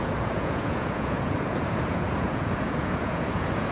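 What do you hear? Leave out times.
Ocean surf breaking and washing in the shallows, a steady rushing noise.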